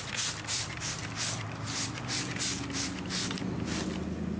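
Hand-held trigger spray bottle pumped over and over, short hissing sprays about three a second, stopping about three and a half seconds in with a click. A low steady hum comes in underneath in the second half.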